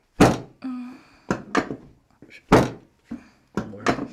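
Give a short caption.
A woman's sharp breaths and short pained sounds right at the microphone as tender upper ribs beside her breastbone are pressed.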